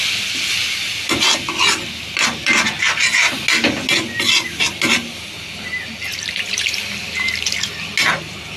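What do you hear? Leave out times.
Pork pieces sizzling in a hot metal kadai, stirred with a metal spatula that clicks and scrapes against the pan.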